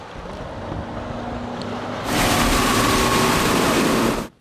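Bass boat outboard motor running and growing louder, then a loud stretch of engine, rushing water and wind as the boat runs at speed. The sound cuts off abruptly near the end.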